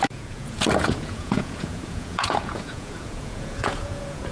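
Split firewood pieces knocking against each other as they are picked up and piled: a handful of sharp wooden clacks at irregular intervals, the loudest about a second in.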